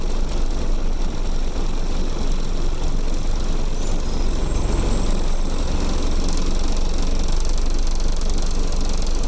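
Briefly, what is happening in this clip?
MAN diesel engine of an Optare Solo midibus running on the move, heard inside the cabin from the rear seats.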